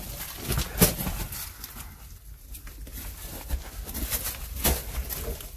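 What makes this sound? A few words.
footsteps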